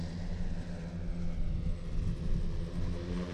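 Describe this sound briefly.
Airspeeder Mk2 electric multicopter flying, its propellers and electric motors making a loud, steady droning hum with wavering higher motor tones.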